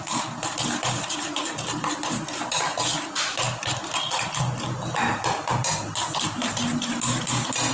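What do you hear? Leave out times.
Steel spoon beating raw eggs with chopped vegetables in a small stainless steel saucepan.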